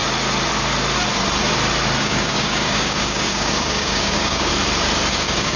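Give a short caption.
TimberKing B-20 portable band sawmill sawing through a walnut log: its engine runs steadily under load as the band blade cuts a board.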